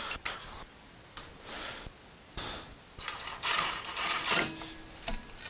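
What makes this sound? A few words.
cordless drill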